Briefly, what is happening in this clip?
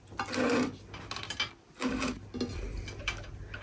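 Metal chopsticks clicking and scraping against a plate as noodles are stirred and lifted.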